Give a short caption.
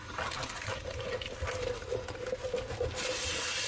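A diamond painting canvas being rolled up by hand: the stiff canvas and its plastic cover film crackle and rustle in many small irregular clicks.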